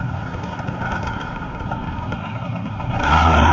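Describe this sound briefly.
Powered paraglider and paratrike engines with their propellers running, in several short cuts.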